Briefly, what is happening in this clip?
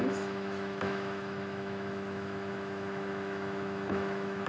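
Steady electrical mains hum on a voice recording.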